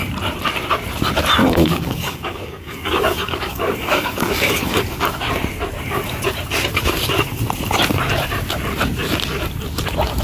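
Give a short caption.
A dog panting close by.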